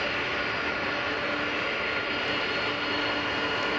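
Boeing 747-400 jet engines running at taxi power: a steady rush of jet noise with several steady whining tones held throughout.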